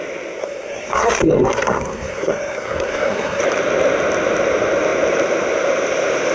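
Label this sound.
ocean waves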